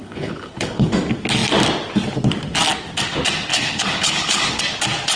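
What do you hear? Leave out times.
A few knocks as a thermostat is pressed into its wall box.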